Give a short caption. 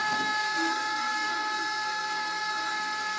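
Metal lathe spindle whining steadily as it bores the centre of an iron dumbbell plate.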